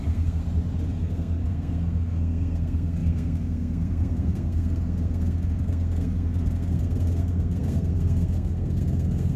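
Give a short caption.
MAZ-226 bus's diesel engine running under way, heard from inside the cabin, with steady road rumble.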